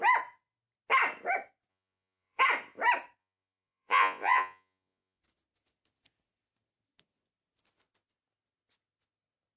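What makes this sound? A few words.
dog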